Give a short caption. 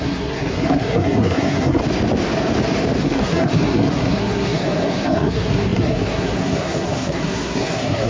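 Autorack freight cars of a BNSF train rolling past, a steady rumble and clatter of wheels on the rails. A high tone comes and goes through it.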